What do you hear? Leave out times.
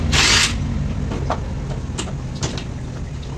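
A power tool run in short bursts at a motorcycle's rear wheel.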